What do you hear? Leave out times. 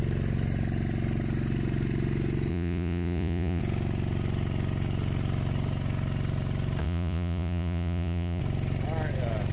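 A small gasoline engine driving a water pump runs steadily at a constant speed, with water rushing and splashing through the highbanker sluice that the pump feeds.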